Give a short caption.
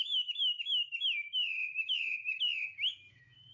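Chinese hwamei (Garrulax canorus) singing: long, loud runs of rapid, varied whistled notes.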